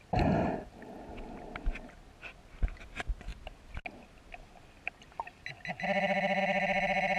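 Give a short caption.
Scuba diver breathing through a regulator underwater.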